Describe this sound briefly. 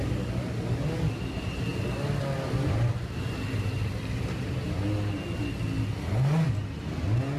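Several Formula 3 cars' two-litre four-cylinder racing engines idling together.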